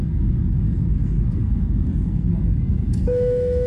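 Airliner cabin noise during the descent: a steady low roar of engines and airflow, with a short single-pitched tone sounding about three seconds in.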